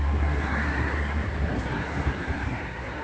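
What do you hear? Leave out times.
Road traffic passing on the highway.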